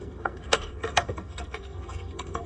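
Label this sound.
tools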